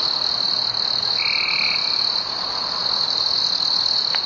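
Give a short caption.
Background chorus of insects and frogs: a steady high trill.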